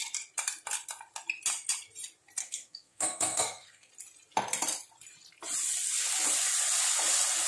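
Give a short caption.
Wooden spatula scraping and knocking ground masala paste out of its container and into a non-stick pan, a quick run of short scrapes and taps.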